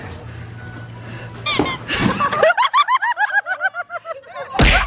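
A loud thump about two seconds in as a man falls on the grass after kicking at a piñata, then a long run of high-pitched, squeaky laughter in quick even bursts, several a second, with another thump near the end.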